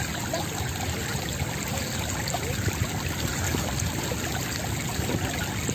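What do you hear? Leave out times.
Steady running of river water along a pebbly bank.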